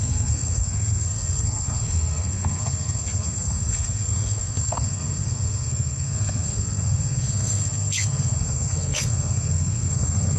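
Steady, high-pitched drone of an insect chorus, crickets or cicadas, with two brief sharp sounds a second apart near the end.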